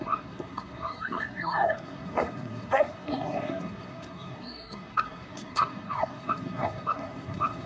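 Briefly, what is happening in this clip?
Dogs whining and yelping in many short, high cries that rise and fall.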